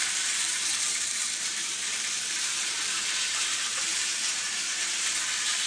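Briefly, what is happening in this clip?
Hornby Dublo three-rail model locomotive running steadily around its metal track: a continuous rattling hiss from the wheels on the rails, with a faint steady hum underneath.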